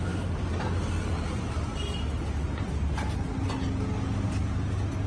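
Steady low rumble of motor vehicles in street traffic, with a few faint clicks.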